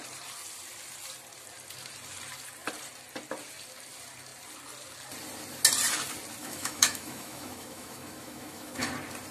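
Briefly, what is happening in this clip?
Chicken and vegetables in sauce sizzling in a frying pan while being stirred with a wooden spatula, with a few knocks and scrapes of the spatula against the pan.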